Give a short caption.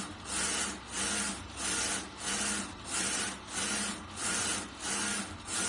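6090 UV flatbed printer printing, its print-head carriage shuttling back and forth in a steady rhythm.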